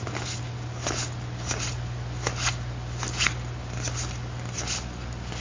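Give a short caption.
Magic: The Gathering trading cards being flipped one at a time to the back of a small stack.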